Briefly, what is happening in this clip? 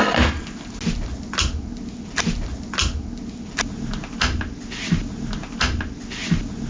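Slices of ham frying in hot oil in a nonstick pan.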